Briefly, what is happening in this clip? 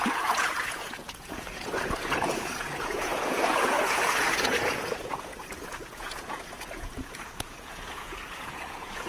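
Sea water splashing and sloshing around a fishing net being hauled up beside a bamboo raft, with no clear tone, swelling louder several times.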